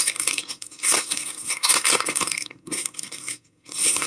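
A folded paper poster being pulled out and unfolded by hand. The paper rustles and crinkles in a series of short, crisp bursts, loudest right at the start, about a second in and around two seconds in.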